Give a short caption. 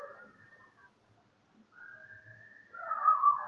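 Two drawn-out animal calls with wavering pitch.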